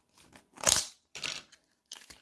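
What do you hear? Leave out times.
Hands working slime and clay.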